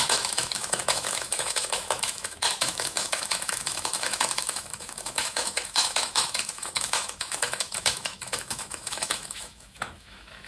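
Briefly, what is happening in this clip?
Fast, haphazard typing on a small laptop's keyboard.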